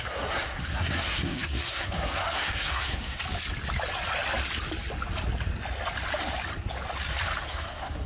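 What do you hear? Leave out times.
Shallow muddy water splashing and sloshing in irregular bursts as a person wades and drags tangled plant stems through it, over a steady low rumble of wind on the microphone.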